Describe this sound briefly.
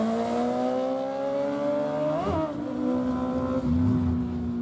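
Street-legal sport motorcycle at a drag strip.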